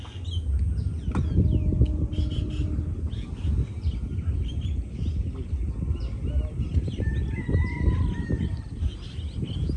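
Outdoor bird ambience: many short bird chirps and calls, with one longer held call about seven and a half seconds in, over a steady low rumble.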